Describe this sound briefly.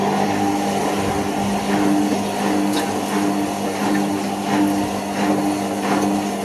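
Beko WMA510 front-loading washing machine with its drain pump humming steadily as it pumps out the prewash water, while the drum turns the wet laundry and water sloshes.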